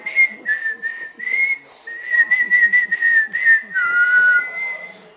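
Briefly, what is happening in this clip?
A person whistling by mouth.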